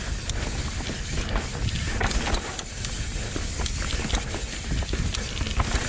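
Downhill mountain bike riding fast over a raw, rooty dirt trail: a steady low rumble of tyres on the ground, with frequent sharp clatters and knocks as the bike hits roots and rocks.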